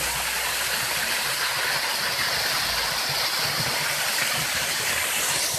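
Small waterfall splashing down a rock face: a steady, even rush of falling water.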